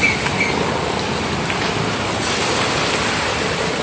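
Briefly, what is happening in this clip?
Canal taxi boat's diesel engine running steadily as the boat passes, with its wake churning and slapping in the canal and wind on the microphone.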